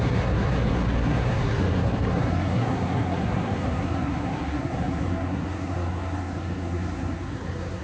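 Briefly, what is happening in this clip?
Caltrain diesel-electric locomotives passing with their engines running: a steady low diesel drone.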